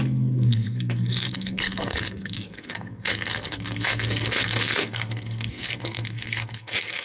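A foil wrapper of a 2014 Panini Prizm trading-card pack being torn open and crinkled by hand: a run of crackling tears and crumples, loudest in the middle, dying away near the end.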